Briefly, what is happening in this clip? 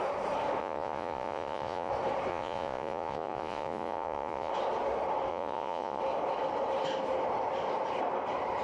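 London Underground 1973 Stock train heard from inside the car while running at speed through a tube tunnel: a steady traction-motor whine over a rumble, with scattered clicks of the wheels over rail joints.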